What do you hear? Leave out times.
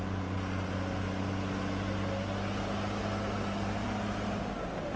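Heavy diesel engines of a Komatsu D58P bulldozer and dump trucks running steadily under load as the dozer pushes soil.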